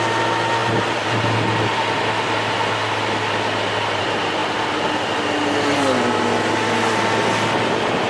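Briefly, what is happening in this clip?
Motor vehicle engine running under a steady rush of road and wind noise.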